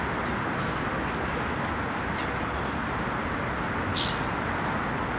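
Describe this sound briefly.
Steady outdoor background noise with no distinct source, with a few brief high chirps.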